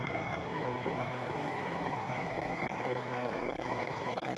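Steady road and engine noise inside a truck's cab at highway speed on a wet road, with a constant low hum. The sound briefly cuts out for an instant near the end.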